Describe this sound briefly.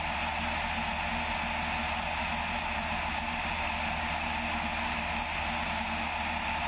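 Light aircraft in cruise flight: its engine and propeller run at a steady drone, mixed with a strong rush of air over the camera.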